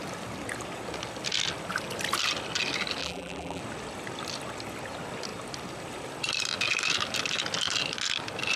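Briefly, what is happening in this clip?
Water splashing and trickling in irregular bursts as hands scoop water over a large opened shell and it runs off, with quieter stretches in between.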